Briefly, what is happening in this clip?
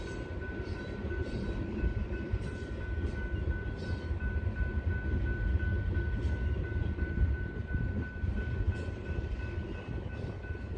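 Freight cars (covered hoppers and tank cars) rolling slowly past over a grade crossing: a steady low rumble of wheels on rail with scattered clicks and clanks. A steady high-pitched tone sounds throughout.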